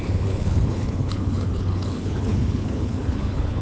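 Steady low outdoor rumble with an even hiss above it, at a constant level, with no distinct event standing out.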